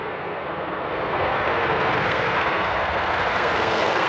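Avro Vulcan bomber's four Rolls-Royce Olympus turbojets at full takeoff power as it lifts off and climbs: a loud rushing jet noise that grows louder about a second in and gets hissier toward the end.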